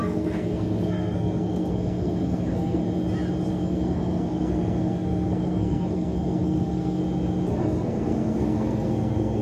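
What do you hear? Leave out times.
An elevated metro train running, heard from inside the carriage: a steady rumble with a hum of held tones that shift now and then.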